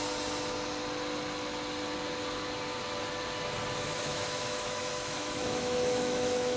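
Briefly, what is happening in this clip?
The Parker hydraulic system of a CNC four-roll plate bending machine, running with a steady whine of several tones while the hydraulic side supports move.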